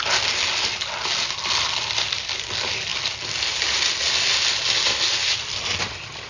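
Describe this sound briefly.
Close-up eating sounds: noodles slurped and chewed from a pot with chopsticks, with plastic bag crinkling and small clicks.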